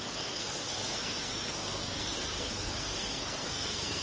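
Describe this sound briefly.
Compressed-air paint spray gun with a gravity-feed cup hissing steadily as it sprays paint.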